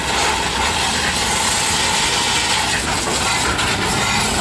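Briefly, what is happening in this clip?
High-pressure washer jet spraying water against a car's underside and wheels and onto wet concrete: a steady hissing spray with splashing.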